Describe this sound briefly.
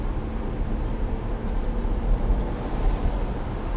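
Road and engine noise inside a moving car's cabin at highway speed: a steady low rumble with a faint constant hum.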